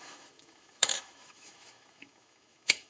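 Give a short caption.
Soft handling of bulky yarn.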